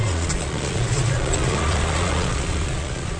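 Rubber caseback-opener ball pressed and twisted against a stainless steel watch caseback to unscrew it: light handling rubs and a few faint clicks over a steady low rumble.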